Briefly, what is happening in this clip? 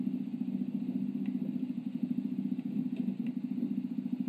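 Dirt bike engine running steadily: a low, pulsing drone that holds an even pitch.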